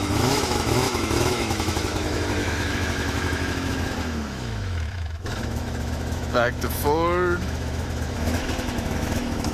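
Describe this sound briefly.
2004 Polaris RMK 800 snowmobile's two-stroke engine running under way.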